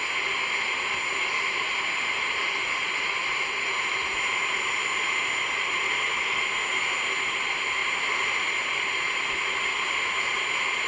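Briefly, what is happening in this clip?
A lathe-driven abrasive disc sanding a juniper spatula, a steady whirring hiss with a constant hum running through it.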